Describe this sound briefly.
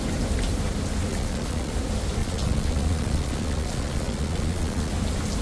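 Steady rain pouring onto pavement and foliage during a thunderstorm.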